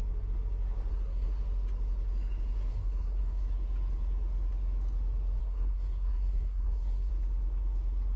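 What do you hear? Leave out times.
Semi-truck's diesel engine running, heard from inside the cab as a steady low rumble.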